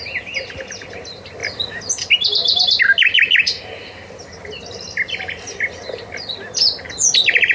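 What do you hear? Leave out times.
Songbirds singing: scattered short high chirps.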